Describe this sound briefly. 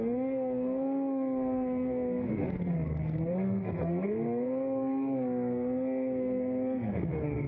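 Snowmobile engine revving under load as the sled is driven across rough avalanche debris, its pitch climbing, dipping and holding several times.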